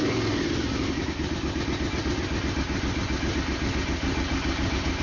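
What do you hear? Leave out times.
Yamaha V-Max 1200 liquid-cooled V4 engine running on its freshly changed oil and filter.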